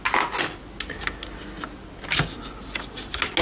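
Scattered clicks and light clatter of the opened netbook's plastic chassis and circuit boards being handled, in several short clusters, loudest near the end.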